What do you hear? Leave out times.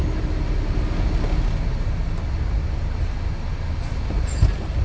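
Vehicle engine heard from inside the cab while driving, its pitch climbing and dropping again several times as it accelerates and shifts through the gears.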